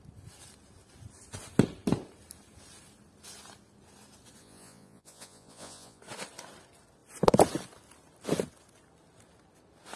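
Irregular crunches and cracks, like footsteps and snapping twigs on a forest floor, at no steady pace; the loudest come about one and a half seconds in and in a cluster around seven to eight seconds in.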